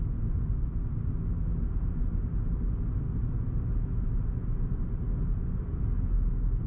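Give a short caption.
Car driving along a road: a steady, low rumble of engine and tyre noise.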